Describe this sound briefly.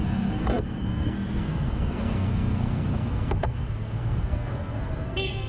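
Motorcycle engine running steadily while being ridden.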